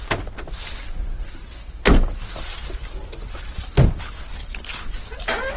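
Car doors of a 2003 Mercury Grand Marquis being shut: two solid thunks about two seconds apart.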